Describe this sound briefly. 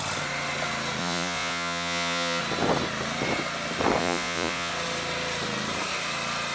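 Small gasoline engine of a 115 Platypus mobile home mover running steadily.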